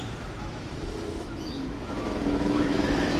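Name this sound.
motorcycle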